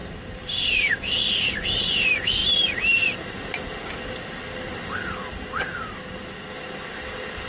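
Siberian cranes calling in flight: a run of four high, whistle-like calls, each dropping in pitch at its end, then two fainter calls a couple of seconds later. A single sharp click sounds between them.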